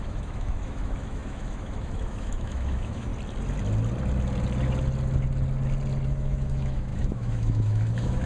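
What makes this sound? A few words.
boat engine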